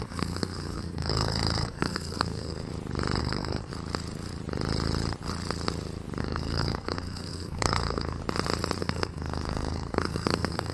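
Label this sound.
cat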